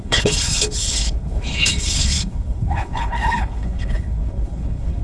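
A cat meowing three times in quick succession.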